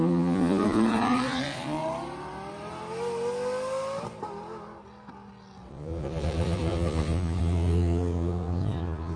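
A car engine accelerating, its pitch rising steadily for about four seconds before it fades away. About five and a half seconds in, a deeper, louder engine rumble comes in and holds a fairly steady pitch.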